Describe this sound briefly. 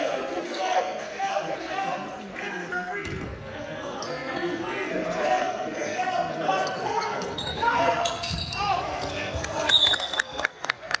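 Basketball dribbled on a hardwood gym floor, its bounces sounding amid indistinct voices of players and onlookers, in a large gym hall.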